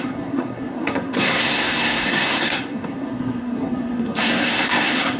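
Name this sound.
electric screwdriver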